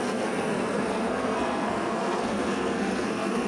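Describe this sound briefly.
Penang Hill funicular car running on its rails: a steady, even rushing noise with no distinct tones or knocks.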